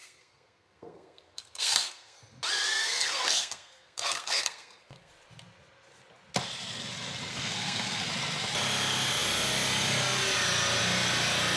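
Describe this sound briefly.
Scattered knocks and clicks of handling.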